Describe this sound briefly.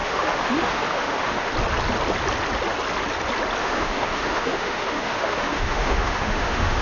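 Steady rush of running river water, with a few soft low rumbles beneath it.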